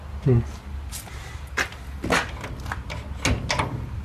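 A few sharp metallic clicks and knocks, several in quick succession near the end, as the latch handle of a locked metal door is tried and the door will not open.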